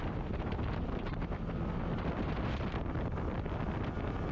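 Wind rushing over the microphone on a small boat running at speed under an outboard motor, with the motor and water noise underneath. Loud and steady throughout.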